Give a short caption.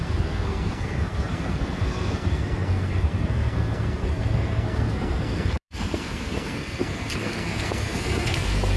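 Wind buffeting the microphone over a steady hiss of heavy rain and traffic on wet streets.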